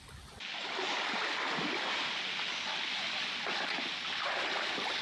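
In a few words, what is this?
water splash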